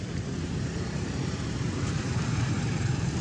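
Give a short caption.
A motor vehicle engine running steadily nearby: a continuous low hum that swells and eases.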